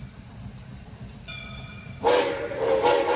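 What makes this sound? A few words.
steam locomotive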